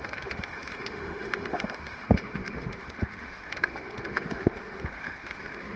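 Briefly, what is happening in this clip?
Underwater ambience picked up by a camera in the water: a muffled, steady wash of water noise with scattered sharp clicks and knocks and a slow low throb.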